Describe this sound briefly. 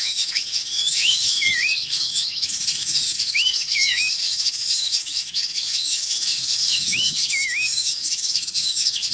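Bird-lure recording of agitated wild birds: a dense, continuous chorus of many small birds twittering and chirping at high pitch.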